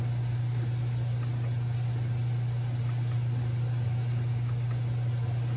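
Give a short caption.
Steady low hum of a running machine, unchanging in pitch and level.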